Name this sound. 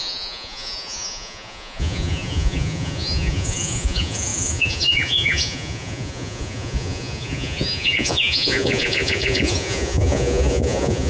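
bird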